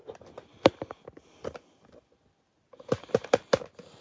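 Handling noise of a phone being fitted onto a tripod mount: scattered sharp clicks and knocks, a brief silent gap a little over two seconds in, then a quick run of louder clicks as it seats.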